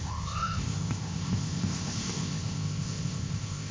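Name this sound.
ambience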